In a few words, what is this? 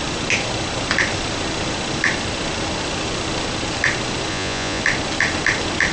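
touchscreen tapping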